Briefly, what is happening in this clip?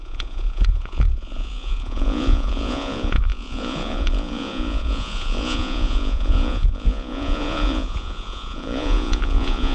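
Dirt bike engines revving up and down repeatedly as off-road motorcycles ride singletrack trail, with clattering over rough ground and a steady wind rumble on the microphone.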